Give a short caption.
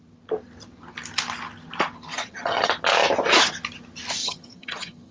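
Hardcover picture book being handled and its page turned.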